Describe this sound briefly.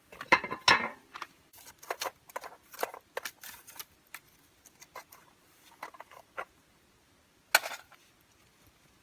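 Scattered light clicks, knocks and clatter of small objects being handled.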